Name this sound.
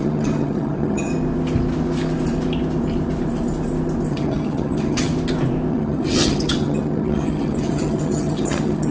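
cutlery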